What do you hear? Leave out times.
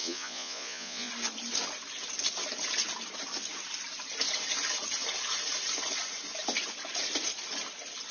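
Water from a garden hose spraying and splashing onto the drain filter at the bottom of a washing machine tub, rinsing out the lint that had clogged the drain.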